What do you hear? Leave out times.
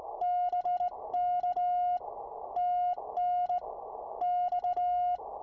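Morse code (CW) on an Icom transceiver.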